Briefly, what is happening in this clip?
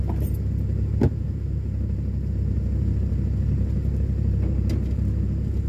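A steady low rumble.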